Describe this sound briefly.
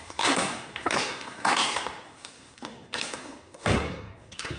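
Plastic packaging film crinkling and tearing in a run of crackly bursts.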